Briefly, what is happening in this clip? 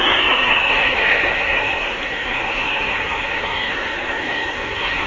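Mountain wind howling: a steady rush with thin whistling tones that waver slowly up and down.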